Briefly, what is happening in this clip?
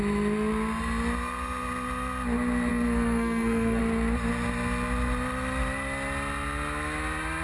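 1999 Yamaha R6's inline-four engine heard from on board at track speed. Its pitch falls and rises again several times through the stretch.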